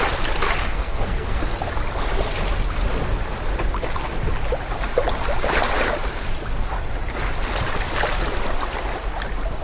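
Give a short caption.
Water rushing and splashing along a sailboat's hull in choppy water, with wind buffeting the microphone.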